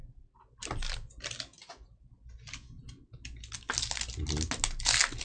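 Foil wrapper of a Panini Select UFC hobby pack crinkling and crackling as it is handled and torn open by hand, in irregular clicks that grow dense over the last two seconds. A short thump right at the start as cards are set down on the table.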